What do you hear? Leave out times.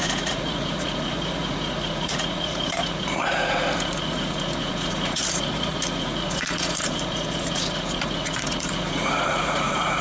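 Plastic card being handled on a cutting mat: scattered light clicks and taps.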